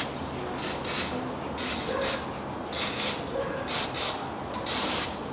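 Aerosol spray can hissing in a series of short bursts, the longest near the end, as lubricant is sprayed into the tappet bores of a bare cylinder head.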